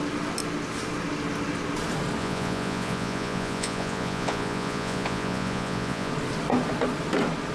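Steady background noise of a street-food stall with a low hum. A few light clicks and knocks come through, most about six and a half seconds in.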